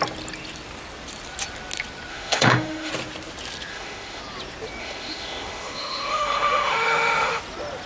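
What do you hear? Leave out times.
Hands swishing and splashing sorrel leaves in a plastic basin of water.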